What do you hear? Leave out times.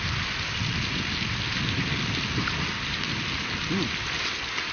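Meat sizzling on a cooking disc over a wood fire: a steady, soft hiss with a couple of faint clicks.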